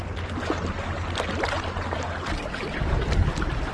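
Wind rumbling on the microphone over small waves lapping and splashing against shoreline rocks.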